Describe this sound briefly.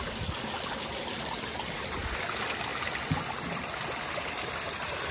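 Stream water flowing and trickling over rocks, a steady rushing noise.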